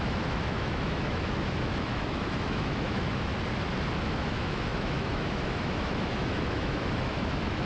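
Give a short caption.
Microlight aircraft in flight: a loud, steady rush of wind and engine noise, with wind buffeting the microphone.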